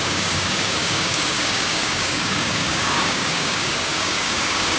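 Steady hiss of rain during a thunderstorm, with the tail of a low thunder rumble dying away at the start.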